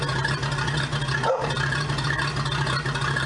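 Boat's electric power-tilt motor running steadily with a loud hum, raising the engine back up off the ground.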